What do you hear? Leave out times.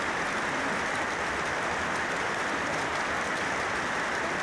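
Running water splashing steadily, an even rushing patter.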